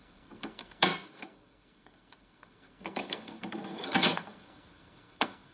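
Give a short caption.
HP 305 ink cartridges being pulled out of and pushed into an HP DeskJet printer's carriage: several sharp plastic clicks as the cartridges are unlatched and snapped home, with bursts of plastic scraping and rattling between them.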